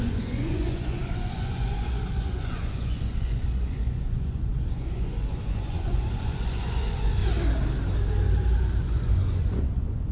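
Remo Hobby Dinosaurs Master 5 RC monster truck's electric motor whining, the pitch rising and falling several times as the throttle is worked, over a steady low rumble.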